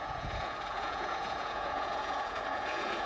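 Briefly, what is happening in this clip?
Farm tractor running steadily as it works a mown hay field.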